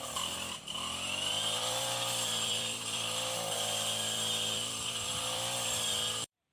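Petrol brush cutter running at high speed while mowing grass, its engine note dipping slightly now and then as the blade takes the grass. It stops abruptly about six seconds in.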